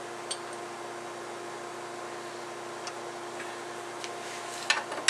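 Light metallic clicks from the rifling machine's test rig being handled as its indicator rods are reset, with two sharper clinks near the end, over a steady machine hum.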